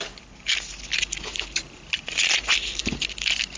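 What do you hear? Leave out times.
A mystery toy package being torn open by hand: scattered crinkles and small clicks.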